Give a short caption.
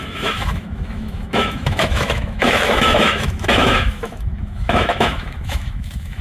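Block-laying work: hand tools knocking and scraping on mortar and concrete blocks. A few sharp knocks come early over a low hum.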